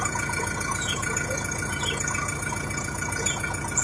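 Sonalika Tiger series tractor's diesel engine idling, a steady, even running.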